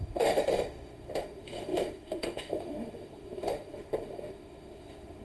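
A few irregular knocks and rattles from handling a 1971 Tunturi Maxi moped while its engine is not running. The loudest is a clunk about half a second in, and the last second and a half is quiet.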